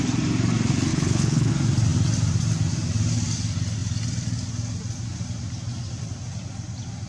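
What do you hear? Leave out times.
A motor vehicle passing by.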